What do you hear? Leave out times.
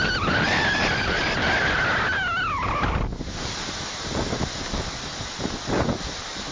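Strong storm wind gusting and rushing, buffeting the microphone.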